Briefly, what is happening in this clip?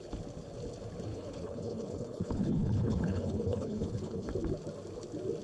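Scuba breathing underwater.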